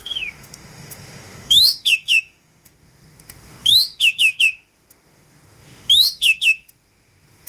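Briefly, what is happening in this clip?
Javan pied starling calling loudly.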